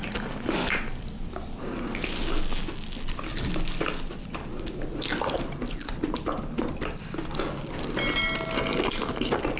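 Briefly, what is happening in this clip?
Close-miked mukbang eating of tiramisu: forks cutting into the soft cake, and many small wet mouth clicks from biting and chewing.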